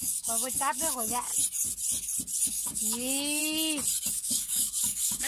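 People's voices in short bursts of talk, with one long drawn-out vocal sound about three seconds in that rises and then falls in pitch, over a steady high hiss that pulses rapidly.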